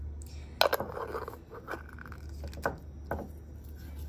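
Small glass jar full of folded paper cranes being handled on a table: a sharp knock about a second in with a short rustle of paper, then three lighter taps of glass. A steady low hum sits underneath.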